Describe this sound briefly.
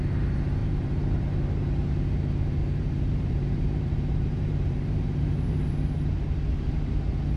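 Procharged 572 cubic-inch big-block Chevy V8 in a Pontiac GTO cruising at a steady, light throttle, heard from inside the cabin as a low, even drone with no revving.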